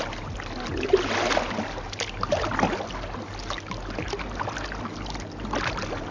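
Kayak paddle strokes in calm water: the blades dip and pull, with irregular splashes and drips about once a second.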